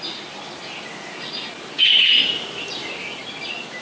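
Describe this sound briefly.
Birds chirping: many short calls throughout.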